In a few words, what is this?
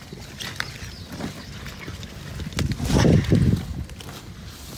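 footsteps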